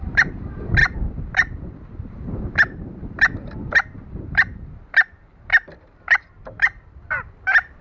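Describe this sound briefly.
Female green junglefowl calling.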